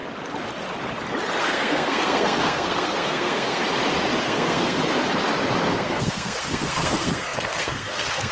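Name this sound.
ocean waves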